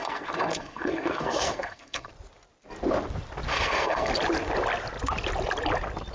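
Water splashing and dripping as a fishing net is pulled up out of a stream by hand, in uneven bursts with a short pause about two seconds in.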